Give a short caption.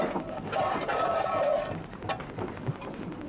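Spoons and cutlery clinking against metal mess tins and dishes: a run of small, irregular clicks and clatter.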